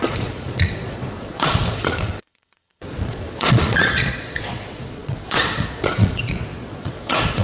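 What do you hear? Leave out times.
Badminton rally.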